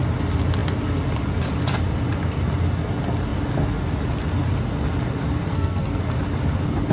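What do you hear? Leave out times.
Kitchen cooking sounds.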